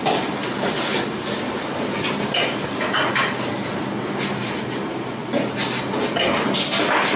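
A cloth being rubbed over the glass door of a stove in short wiping strokes, with small scrapes and knocks and one sharp click about two and a half seconds in.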